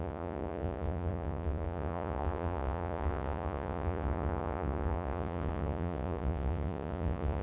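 A steady low engine hum under a constant wash of noise.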